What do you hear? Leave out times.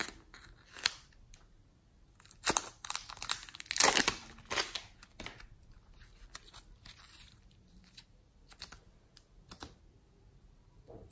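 Plastic piping bags filled with soft clay crinkling and crackling in the hands as the clay is squeezed out.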